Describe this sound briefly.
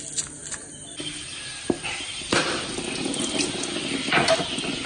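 Dry onion and garlic skins crackling and tearing as they are peeled by hand and knife on a wooden board, with many small clicks and ticks.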